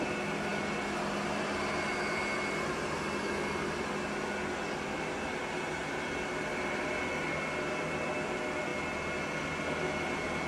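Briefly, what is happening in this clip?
Robot vacuum cleaner running steadily, a whirring hum with a thin high-pitched whine.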